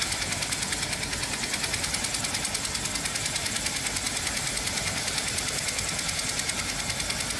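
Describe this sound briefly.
Military transport helicopter running steadily on the ground with its main rotor turning: a rapid, even beat of the blades over a steady high turbine whine.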